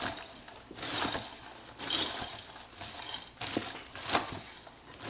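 Popcorn being stirred and tossed with wooden spoons in a large stainless-steel bowl as it is coated in melted white chocolate. It gives a crunchy rustling that comes in irregular surges, about one a second.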